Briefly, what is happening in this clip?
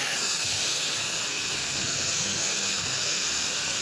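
Floodwater rushing in a steady, even roar through a flood-damaged dam and its spillway gates.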